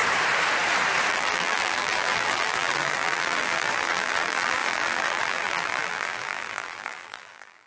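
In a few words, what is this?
audience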